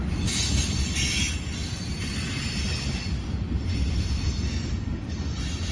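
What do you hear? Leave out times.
Mixed freight cars (covered hoppers, tank cars and boxcars) rolling past on the rails: a steady low rumble of steel wheels on track, with high-pitched wheel squeals coming and going several times.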